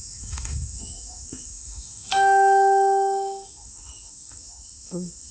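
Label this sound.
chime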